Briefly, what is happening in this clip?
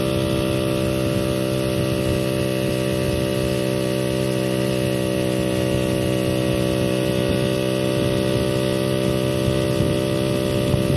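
VéloSoleX moped's small two-stroke engine running steadily at an even pitch while the moped is ridden along.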